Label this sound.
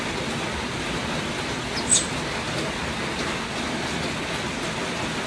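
rain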